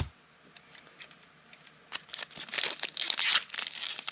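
A short thump about a quarter second in, then from about two seconds in a foil trading-card pack wrapper being torn open and crinkled by hand.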